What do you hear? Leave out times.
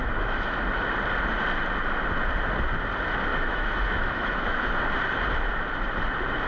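Loud, steady rush of whitewater tumbling through a steep creek's rapids.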